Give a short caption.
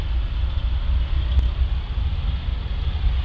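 A Norfolk Southern diesel freight locomotive passing at close range.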